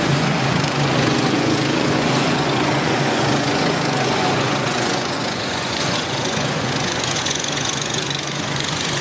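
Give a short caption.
Go-kart engines running on the track, a steady drone whose pitch shifts up and down as the karts speed up and slow down.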